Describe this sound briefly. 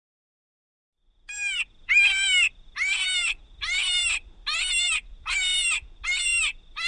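Predator call used to lure foxes.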